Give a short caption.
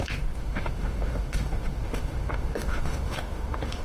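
Close-miked chewing of a flaky egg-yolk and red-bean-paste pastry: irregular crisp crackles and clicks as the crust breaks up in the mouth.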